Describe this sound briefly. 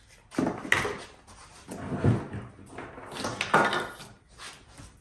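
Tools being handled on a plywood workbench: a cordless drill set down and a corded 3M Xtract random orbital sander put on the plywood and plugged in, giving a series of knocks and clunks.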